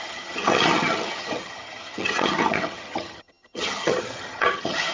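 Chana dal being stirred into fried masala in a hot pot: a cooking utensil scraping and knocking against the pot in irregular strokes, over a light sizzle. The sound drops out briefly about three and a half seconds in.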